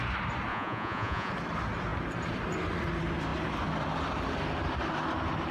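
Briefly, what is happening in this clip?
A steady engine drone.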